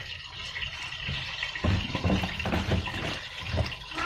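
Pot of soup boiling with a steady hiss and bubbling, while handfuls of raw mustard greens are pressed down into it, rustling and knocking against the pot from about halfway through.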